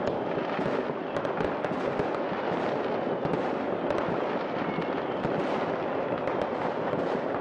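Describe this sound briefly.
Massed fireworks going off all over a town.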